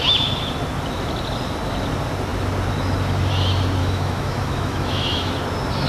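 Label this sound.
owl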